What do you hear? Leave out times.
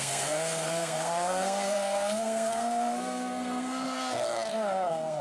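Rally car engines revving hard.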